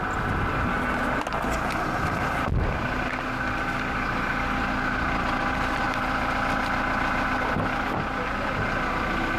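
Toyota Hilux Revo pickup's engine running steadily as it drives off-road, with a few short knocks, the strongest a low thump about two and a half seconds in and another about seven and a half seconds in.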